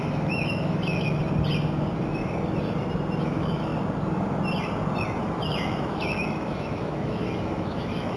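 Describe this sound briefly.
Small birds chirping in short, repeated calls throughout, over a steady background of outdoor hiss and low hum.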